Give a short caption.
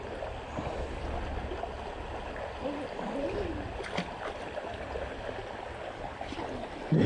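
Shallow creek flowing steadily over rocks, an even rushing burble.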